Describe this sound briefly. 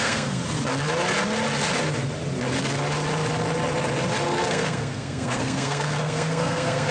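Nissan Skyline 2000GT-R race car's S20 straight-six warming up.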